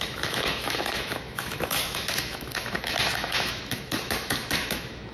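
Plastic pouch of powdered hair lightener crinkling as it is squeezed and tipped to pour into a plastic mixing bowl: a steady run of irregular small crackles and ticks.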